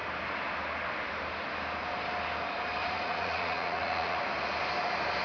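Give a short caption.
A pair of DSB diesel locomotives running under power as they haul a train past.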